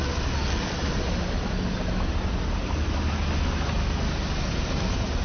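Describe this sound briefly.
Street traffic ambience: cars running and passing on a cobbled road over a steady low rumble, with passers-by talking at times.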